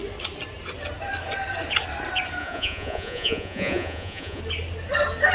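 Chickens clucking in a series of short calls, with a louder, drawn-out call near the end.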